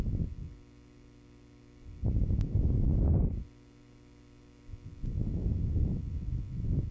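Stylus writing on a tablet screen: three bursts of scratchy rubbing, each one to one and a half seconds long, with a single sharp tap about two and a half seconds in.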